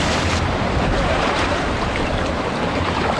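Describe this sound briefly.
Small surf washing in and out over the sand at the water's edge, in gentle swells, with wind rumbling on the microphone.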